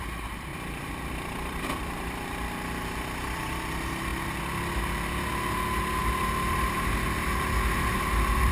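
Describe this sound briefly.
Go-kart engine heard from onboard.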